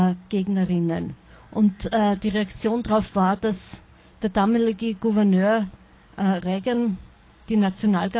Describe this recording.
Eröffnung Premierentage 2018: Not just for Trees, Christine S. Prantauer